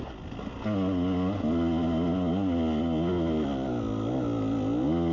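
Dirt bike engine running on the trail, its revs rising and falling with the throttle; it becomes loud and steady about half a second in and climbs near the end.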